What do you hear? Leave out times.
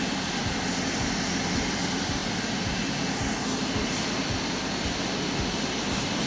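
Copper wire machine line running with a loud, steady mechanical din.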